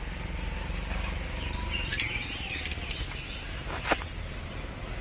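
Steady, high-pitched insect chorus. A few faint clicks sound in the middle.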